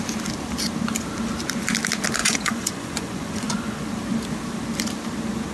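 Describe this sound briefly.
Thin plastic sheet crinkling as it is handled and folded.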